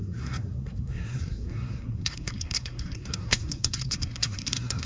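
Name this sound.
climbing gear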